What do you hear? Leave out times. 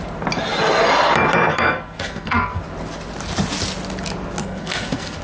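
Kitchen knife chopping on a cutting board.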